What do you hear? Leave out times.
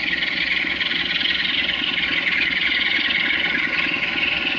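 A Sulzer-engined 060-DA diesel-electric locomotive running at a low, steady idle.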